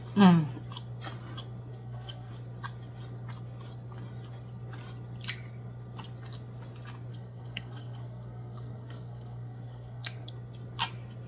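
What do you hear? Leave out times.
Close-up eating of steamed black mussels.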